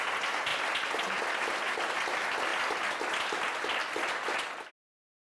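Small audience applauding, a dense patter of hand claps that cuts off suddenly near the end.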